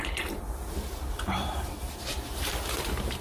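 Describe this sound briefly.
Light rustling and a few short clicks and knocks from plastic packaging and kit being handled, over a low steady hum.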